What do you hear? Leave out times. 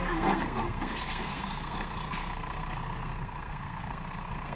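JCB backhoe loader's diesel engine running, revving up and settling back several times as the loader bucket is worked.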